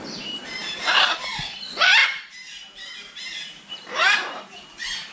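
Macaws squawking: about five loud, harsh calls a second or two apart, each sweeping up and then down in pitch.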